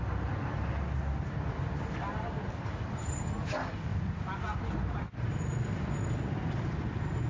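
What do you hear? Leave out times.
Open-air street-market ambience.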